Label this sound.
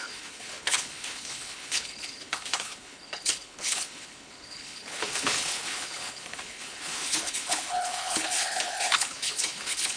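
knocking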